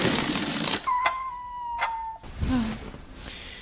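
A released toy balloon deflating. It opens with a sudden loud rush of escaping air for about a second, then a steady high whistle for just over a second that cuts off abruptly.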